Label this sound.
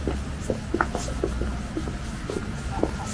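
footsteps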